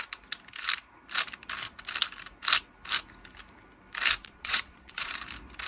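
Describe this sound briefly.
Layers of a 4x4 Rubik's cube being turned, giving runs of irregular sharp clicks and clacks as an edge-parity algorithm is worked through.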